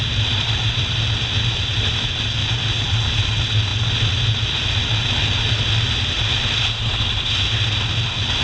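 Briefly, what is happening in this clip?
Motorcycle engine running steadily at cruising speed, with wind and road noise on the onboard camera's microphone.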